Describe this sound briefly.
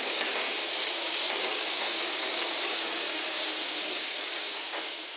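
A long freight train of container wagons passes at speed, its wheels running loud and steady over the rails.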